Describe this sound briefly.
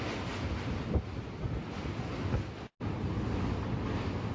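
Typhoon wind blowing hard in gusts, with wind buffeting the microphone.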